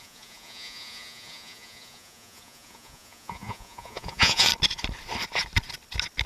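Fingers touching and rubbing the camera housing: after near quiet, a run of irregular sharp clicks and scrapes starts about three and a half seconds in.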